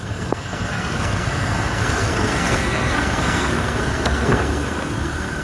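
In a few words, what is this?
car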